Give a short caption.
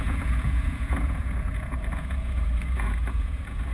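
Airflow rushing past a camera mounted on a hang glider's wing in flight, buffeting its microphone: a low rumbling rush that swells and eases.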